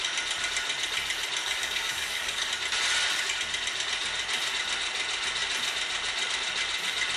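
Bajaj Pulsar's air-cooled single-cylinder engine idling with a fast, steady 'kit kit kit' tick from the timing chain: the chain tensioner has slowly let go of its grip and the chain has gone slack.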